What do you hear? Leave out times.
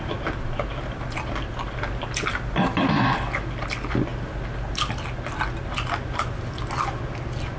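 A person chewing and biting fried chicken wings and french fries up close, with wet mouth clicks and crunches.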